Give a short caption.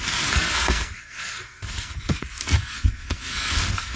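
A person squeezing through a tight attic access hole: boots and clothing scrape and rustle against the wooden framing, with irregular knocks and bumps.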